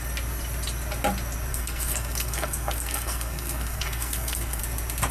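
Steady low hum with faint scattered ticks and a few sharper clicks, about a second in and again near the end, as cooking oil starts to heat in a stainless steel wok before sautéing.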